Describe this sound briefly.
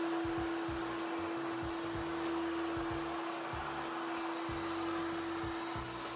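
Built-in electric air pump of a King Koil queen air mattress running steadily, an even whir with a constant hum, as it inflates the mattress.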